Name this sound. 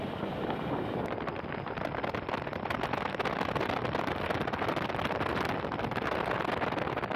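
vehicle wind noise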